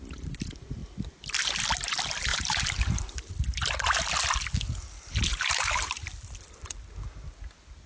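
Water sloshing and splashing around a bare foot wading in shallow water over stones, in three bursts about one and a half, four and five and a half seconds in, over a low rumble on the microphone.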